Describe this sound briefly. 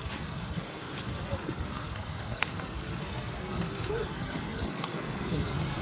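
Steady high-pitched insect drone, one unbroken tone.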